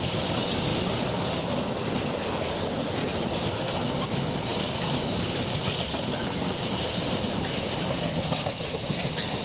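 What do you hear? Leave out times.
Container freight train passing close at speed, a steady heavy rumble of the wagons with their wheels clattering on the rails.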